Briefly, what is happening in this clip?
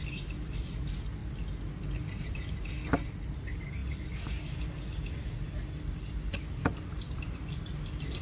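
Outdoor ambience of birds chirping and a steady high-pitched insect drone over a low background rumble.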